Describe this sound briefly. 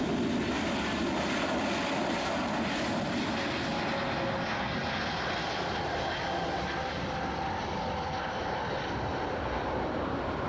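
Airbus A321-211's twin CFM56 jet engines running as the airliner taxis slowly: a steady jet rumble with a faint whine that drifts a little in pitch.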